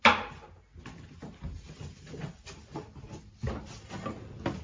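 Handling noise: one sharp knock just after the start, then scattered soft knocks, rustling and footfalls on a wooden floor as a person carries a plush toy dog across the room.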